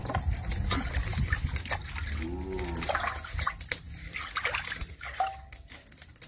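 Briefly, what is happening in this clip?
Water splashing and sloshing in a steel basin as hands scrub and turn whole fish, with drips and trickles of water.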